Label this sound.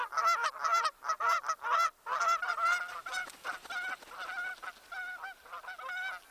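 goose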